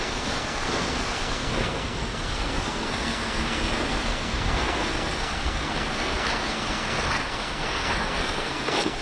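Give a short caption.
Outboard-powered boats running fast through rough inlet water: engine drone under a continuous rush of spray, waves and wind.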